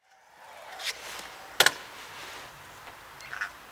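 Stunt scooter on skatepark concrete: a steady rolling hiss fades in, with a sharp double clack just under two seconds in and a few softer knocks shortly before the end.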